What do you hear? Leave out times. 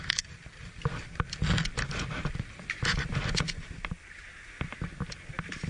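Yellow sea kayak being launched from a gravel beach: gravel crunching and clicking under the hull, with knocks and a low rumble through the kayak-mounted camera.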